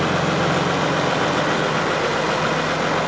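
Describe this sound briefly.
New Holland TM120 tractor's diesel engine idling steadily.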